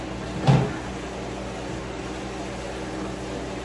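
A single dull knock in a kitchen about a second in, over a steady low hum.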